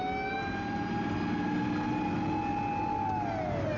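Japanese fire engine's siren wailing at one steady high pitch, then winding down in pitch about three seconds in.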